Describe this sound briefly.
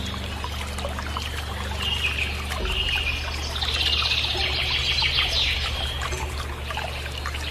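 Birds chirping over a steady low hum and hiss, with faint low held tones underneath.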